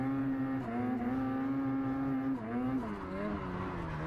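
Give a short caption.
2024 Ski-Doo Freeride 146 Turbo snowmobile's turbocharged two-stroke engine running under the rider.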